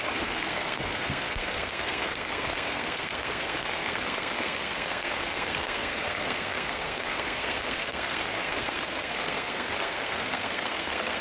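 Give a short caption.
Steady rain falling on dense rainforest foliage, an even hiss with scattered louder drop ticks.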